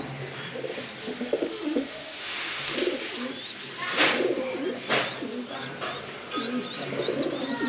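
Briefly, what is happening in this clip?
Many domestic pigeons cooing together in their loft: a steady mass of low, overlapping coos.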